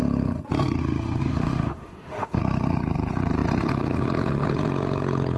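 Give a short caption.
Tiger roaring, a string of roars from several separate recordings.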